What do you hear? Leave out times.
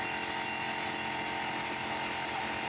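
Compressed-air spray rig running steadily: a constant hiss with a steady mechanical hum underneath, as clear lacquer is sprayed onto wooden furniture.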